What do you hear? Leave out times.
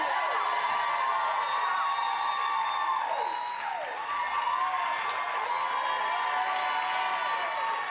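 Studio audience cheering, with many high-pitched screams over clapping.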